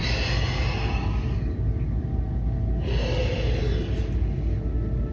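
A woman's deep, audible breaths timed to a slow spinal movement: two long, airy breaths about three seconds apart, each lasting about a second and a half.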